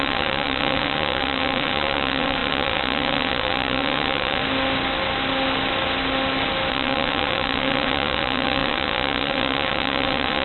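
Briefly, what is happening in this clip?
Steady hiss from an FPV video link's audio channel.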